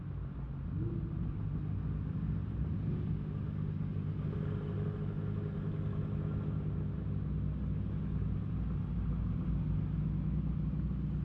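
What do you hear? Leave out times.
Car engines running as cars drive off, with a steady low engine drone throughout.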